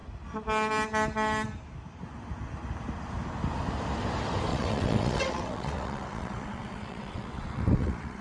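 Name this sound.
dump truck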